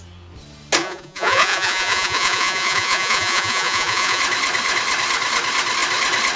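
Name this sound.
lawn tractor engine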